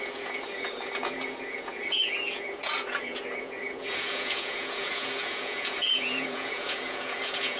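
A few light clinks of a spatula against a wok, then, from about halfway through, a steady high sizzle with small crackles as battered tempe fries in hot oil.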